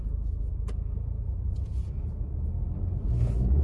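Maruti Suzuki Baleno's 1.2-litre four-cylinder petrol engine heard from inside the cabin, running low and steady, then revving up from about three seconds in as the car pulls away. A single short click about a second in.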